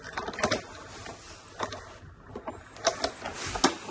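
Irregular sharp clicks and light scraping of a hand tap wrench and tap working in metal, as a thread is cut by hand.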